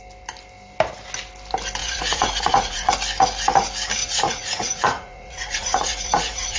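Yogurt being beaten by hand in a white bowl: a utensil stirring fast through the thick curd, clicking and scraping against the bowl several times a second. It starts about half a second in, with a brief pause about four and a half seconds in.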